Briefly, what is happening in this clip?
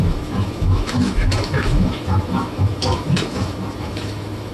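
Homemade glue slime being kneaded and stretched by hand: faint, scattered squishy clicks and soft pats at irregular moments.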